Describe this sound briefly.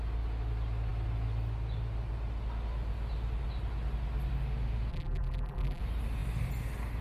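City street traffic: engines of passing and idling vehicles, among them a delivery box truck, rising and falling in three swells.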